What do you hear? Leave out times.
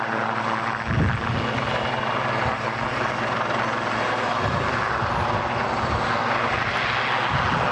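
A pair of display helicopters flying low past the crowd: a steady, loud drone of turbine engines and rotors with a low hum.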